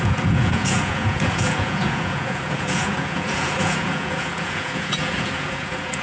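Metal ladle knocking lightly against a ceramic bowl while food is served, a handful of short clinks scattered through, with a brighter double clink near the end, over a low steady rumble.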